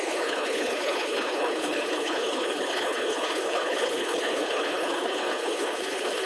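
FM radio static: a steady, loud hiss from an amateur radio transceiver's speaker, tuned to the ISS downlink on 145.800 MHz, with no voice getting through.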